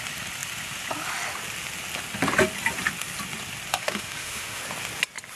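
Campfire crackling and hissing, with a few sharp knocks partway through; the sound drops off suddenly near the end.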